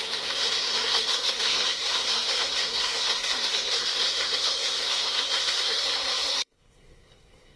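Kitchen mixer grinder running steadily, grinding coconut with a little water to extract coconut milk. It stops abruptly near the end.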